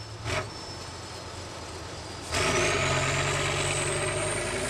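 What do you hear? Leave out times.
Turbo-diesel engine of a six-wheeled trial truck working hard in deep mud. The engine note falls away abruptly several times as the throttle is lifted and climbs back up as it revs again, with a high turbo whistle rising and falling along with it.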